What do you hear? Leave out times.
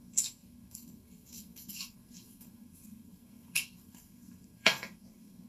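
A few small sharp clicks from a lip gloss tube and its wand being handled, capped and stood on a sink counter.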